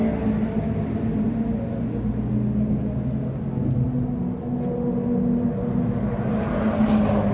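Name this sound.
race car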